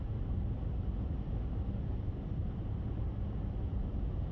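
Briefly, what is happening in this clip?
Steady road and tyre noise with engine hum from inside a moving car's cabin, heaviest in the low range.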